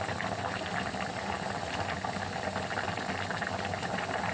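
Goat head pieces boiling hard in their broth in an open pressure cooker, a steady bubbling with many small pops and crackles.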